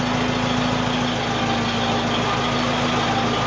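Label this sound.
tractor engine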